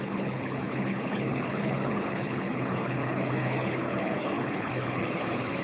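Steady low engine hum over a broad rushing noise, with no bird calls heard.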